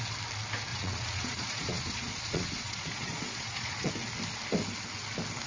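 Ginger paste and chopped tomato sizzling steadily in hot oil in a nonstick kadai while being stirred with a spatula, with a few soft knocks of the spatula against the pan.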